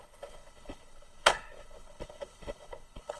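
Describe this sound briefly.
Hands handling a car head unit and its plastic wiring harness: light rustling and small plastic clicks.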